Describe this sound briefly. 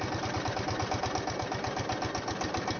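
Long-tail boat engine running steadily at cruising speed with a fast, even knocking beat.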